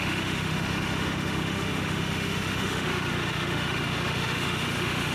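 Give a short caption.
Small single-cylinder engine of a vintage garden tractor running steadily at a constant speed while the tractor drives along.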